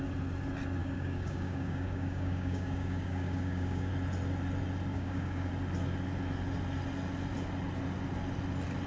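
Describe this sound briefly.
A vehicle's engine running steadily: a constant low hum with a rumbling noise over it, starting and stopping abruptly.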